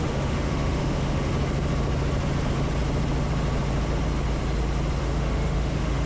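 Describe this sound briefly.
Helicopter in flight: a loud, steady drone of engine and rotors with a constant low hum and a fainter higher tone, unchanging throughout.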